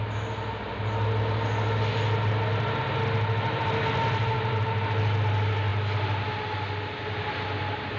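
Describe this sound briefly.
Freight train of tarpaulin-covered wagons passing close by along the track, loud.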